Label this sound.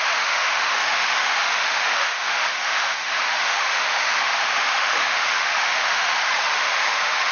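rushing noise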